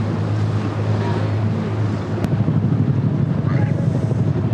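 River taxi boat's engine running steadily with a low hum, with water and wind rushing over the microphone at the bow. A single sharp click about two and a half seconds in.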